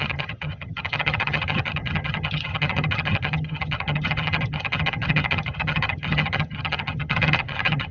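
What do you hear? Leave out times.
Nylon handline rasping as it is hauled hand over hand across a wooden boat's gunwale: a continuous scrape with many small clicks, broken by brief pauses between pulls, over a low steady rumble.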